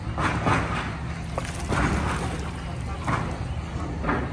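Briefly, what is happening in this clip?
Indistinct voices over a steady low hum, with scattered short noisy sounds.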